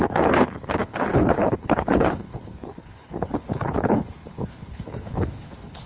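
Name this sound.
wind noise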